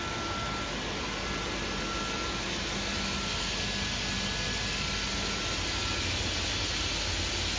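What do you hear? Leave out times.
Steady drone of running industrial machinery in a machine shop, with a constant low hum and a thin steady whine.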